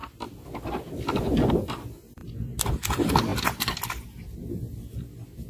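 A hooked fish thrashing and splashing in shallow pond water as the line is hauled in, a choppy churning that builds to a dense flurry of splashes about two and a half to three and a half seconds in, then eases off.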